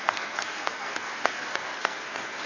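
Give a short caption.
Audience applause: many people clapping in a dense, steady patter.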